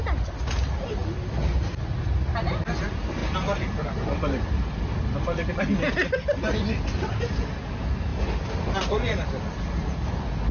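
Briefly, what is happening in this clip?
Steady low rumble of a moving passenger train heard from inside a sleeper coach, with scattered voices and laughter over it.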